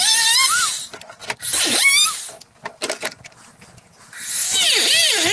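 Dremel rotary tool cutting a plastic chassis brace: its motor whine wavers up and down in pitch as the bit loads in the plastic. It comes in three bursts, with a few ticks and a short lull between them.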